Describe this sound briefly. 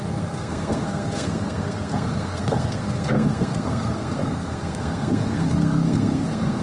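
Light clicks and taps of enamelled copper winding wire being pushed into the slots of an electric motor stator.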